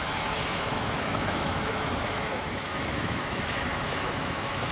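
Airbus A350-900's Rolls-Royce Trent XWB jet engines running at taxi idle as the airliner rolls past close by: a steady, even noise.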